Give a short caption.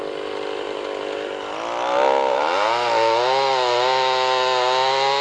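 Two-stroke chainsaw running steadily.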